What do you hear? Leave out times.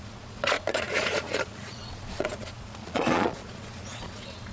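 Intermittent scraping and knocking of a utensil in a plastic tub and against reef rock as wet stone fix cement is scooped out and pressed into the rock seams, in short scattered strokes over a steady low hum.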